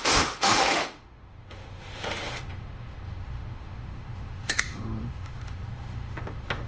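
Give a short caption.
A ratchet and socket working bolts loose on an engine bracket: a run of about six quick rattling bursts, the last one longer, followed later by a few light clicks.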